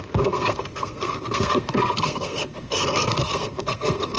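Cardboard cereal box being handled and pressed into shape, with irregular scraping and rubbing of the cardboard and a couple of sharper clicks.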